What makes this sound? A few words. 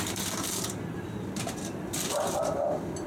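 aluminium foil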